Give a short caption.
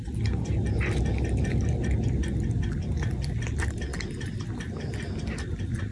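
A cat chewing and licking pieces of cooked chicken from a hand: a run of quick, irregular small wet clicks and smacks.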